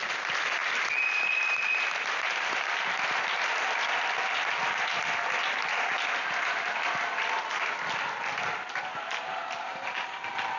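Congregation clapping and applauding, many hands at once, loudest in the first half and easing off slightly toward the end.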